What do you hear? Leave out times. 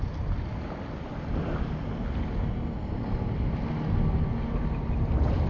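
Wind buffeting the microphone, with a motorboat's engine droning offshore and small waves lapping at the shoreline.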